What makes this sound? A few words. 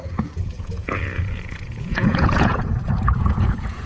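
underwater bubbles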